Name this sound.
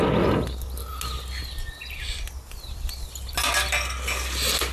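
fire-blowing pipe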